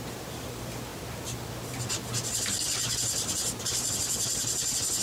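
Alcohol marker tip scratching faintly on cardstock in quick, repeated short coloring strokes, starting about two seconds in.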